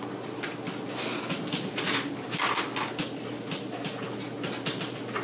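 Chalk tapping and scratching on a chalkboard in short strokes, the sharpest knock about two and a half seconds in, over a steady low room hum.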